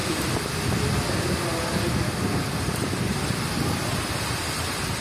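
Rainstorm with gusting wind: steady rain hiss, with wind buffeting the microphone in a low rumble.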